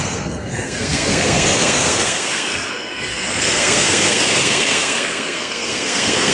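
Small lake waves washing and breaking on the shore, the surf swelling louder about three times, with wind noise on the microphone.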